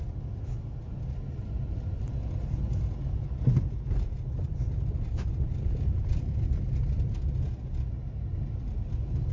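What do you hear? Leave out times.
Steady low rumble of a moving vehicle's engine and tyres, heard from inside as it drives a rough, poorly surfaced village road.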